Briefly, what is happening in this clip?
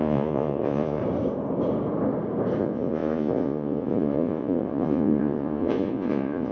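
Passenger train running along the line, heard from on board.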